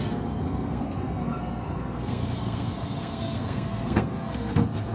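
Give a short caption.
GolAZ-5225 city bus heard from inside the passenger cabin while driving: steady engine drone and road noise, its pitch sliding as the bus changes speed.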